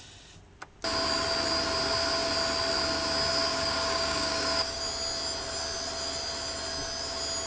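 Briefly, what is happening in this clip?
Crankshaft grinder set up to reface engine valves, running with its stone grinding the face of a stainless intake valve.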